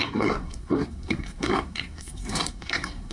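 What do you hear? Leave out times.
Close-miked chewing of a hard chalk bar.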